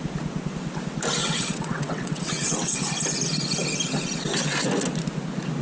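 Spinning reel whirring and squealing while a hooked fish is played on a bent rod, starting about one and a half seconds in, with a short loud knock about four and a half seconds in.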